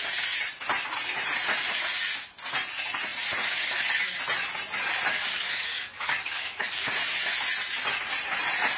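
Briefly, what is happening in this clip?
Handloom being worked: a steady mechanical clatter.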